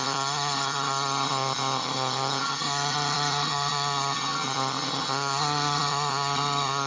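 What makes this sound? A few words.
chainsaw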